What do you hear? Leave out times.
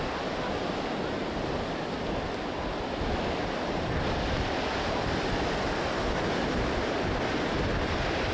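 Ocean surf washing onto the beach, with wind buffeting the microphone.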